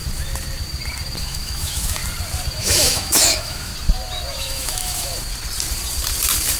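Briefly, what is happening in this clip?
Outdoor ambience with a low rumble, a faint steady high whine and a few light clicks and rustles.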